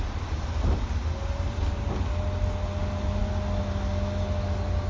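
Mercedes-Benz Travego coach's diesel engine and drivetrain running with a low, steady rumble, heard from inside the cabin as the coach pulls slowly across the forecourt. A steady hum comes in about a second in, joined by a lower hum about two seconds in.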